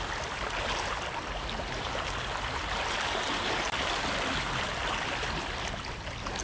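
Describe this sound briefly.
Steady wind rushing over the microphone, with choppy sea water lapping against the shore.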